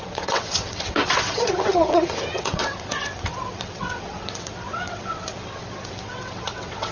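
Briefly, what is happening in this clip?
Metal snap hooks of a Louis Vuitton handbag's leather shoulder strap clicking and clinking as they are worked onto the bag's rings, with the leather rustling in the hands.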